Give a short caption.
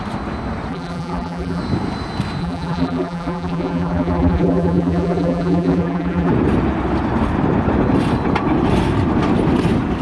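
Trams running past close by on street track: a steady rolling rumble of steel wheels on rail.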